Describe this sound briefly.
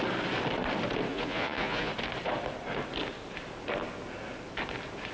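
Irregular crunching steps and scuffs on a gravelly, rocky trail, a dozen or so uneven footfalls.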